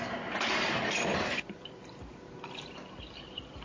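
Kitchen clatter of dishes and a cup being handled, which stops abruptly about one and a half seconds in. Then comes quieter liquid pouring as cold brew coffee runs from a bottle into a cup.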